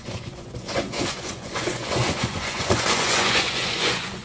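Paper wrapping being pulled and crumpled off a cardboard doll box, a dense run of crinkling and rustling crackles.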